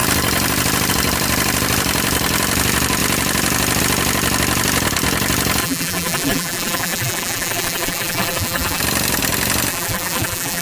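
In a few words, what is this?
ATV engine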